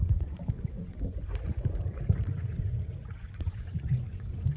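Water heard through a submerged camera's microphone while snorkeling: a steady low rumble of water moving around the camera, with faint scattered clicks.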